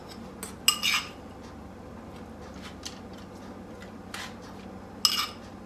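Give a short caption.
Scattered sharp clinks and knocks of a utensil against a small ceramic bowl and a foil-lined baking tray while sauce is spooned onto fish fillets.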